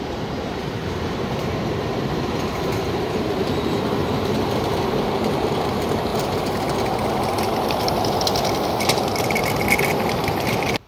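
Ride-on live-steam miniature train rumbling past on small-gauge track, growing louder as it approaches, with clicking of wheels over the rails and a brief high squeal about nine seconds in. It stops abruptly near the end, leaving only faint outdoor background.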